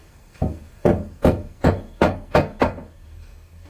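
Seven quick hammer blows, about two and a half a second, on a piece held against the wall to fix a wooden shelf support; the first blow is lighter than the rest.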